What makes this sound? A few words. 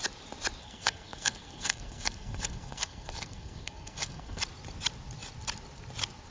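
knife whittling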